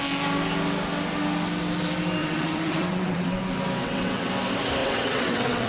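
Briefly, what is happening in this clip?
Vintage production sports cars with engines under two litres racing past, several engines revving and changing pitch through the gears.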